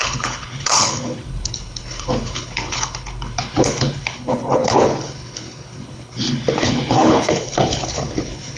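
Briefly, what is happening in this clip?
Plastic clicks, knocks and rustles of a headlamp's battery box and fabric headband being handled, as rechargeable cells are fitted into the box and its lid is closed. The clicks come irregularly, with short bursts of rustling between them.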